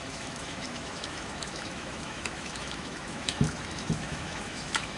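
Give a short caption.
Skewered eel grilling over a charcoal fire.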